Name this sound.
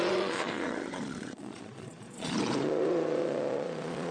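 motorcycle exhaust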